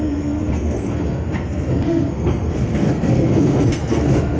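KRL Commuter Line electric train heard from inside the carriage as it runs along the track: a steady low rumble with sharp wheel clicks over the rail joints, louder near the end.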